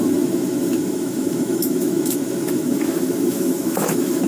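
Steady low rushing noise inside an ice-fishing tent, with a few sharp clicks, the loudest about four seconds in.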